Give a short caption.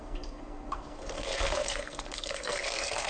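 Water pouring into a plastic container, its pitch rising slightly as it fills.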